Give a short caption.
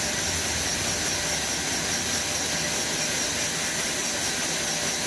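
Large horizontal band sawmill running, its blade sawing lengthwise through a log: a loud, steady hiss of saw and machinery that stays even throughout.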